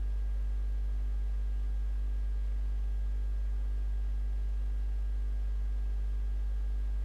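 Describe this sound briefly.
Steady low electrical hum, with faint steady higher tones over it. It does not change.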